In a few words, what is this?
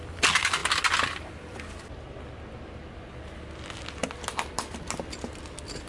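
crushing plastic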